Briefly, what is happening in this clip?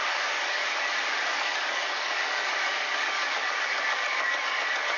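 MAN Cromoman 70 web offset printing press running in production: a steady mechanical din with a few high whining tones held over it.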